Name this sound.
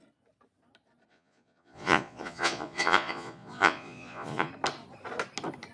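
woodworking tools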